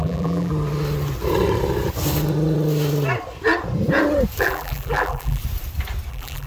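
Kangal shepherd dogs calling to each other through a fence: two long, low, steady calls of about a second each, then a run of about six short barks.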